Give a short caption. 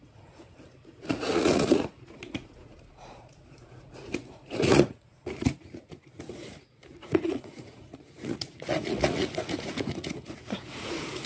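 Clear packing tape on a cardboard box being cut and scraped at with a small tool, and the cardboard pulled open: irregular scraping, rubbing and ripping.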